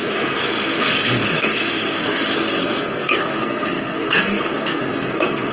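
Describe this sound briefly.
Cutlery clinking lightly against a plate.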